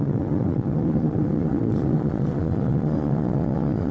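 Steady low rumble of Space Shuttle Atlantis's solid rocket boosters and main engines firing during ascent.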